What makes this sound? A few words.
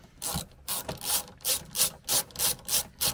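ratchet wrench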